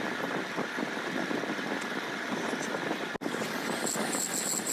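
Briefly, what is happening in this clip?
A steady hum of distant road traffic, over which a hand-held pointed steel tool scrapes and clicks on the aluminium cylinder of a Yamaha RX135 two-stroke engine.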